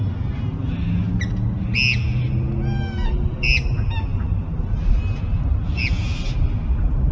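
Birds calling: short, loud calls about one and a half, three and a half and six seconds in, with a quick run of falling notes between the first two.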